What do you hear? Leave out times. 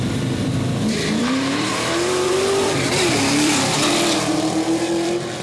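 Drag-racing cars launching hard and accelerating away, engines revving up with a drop in pitch at each gear shift.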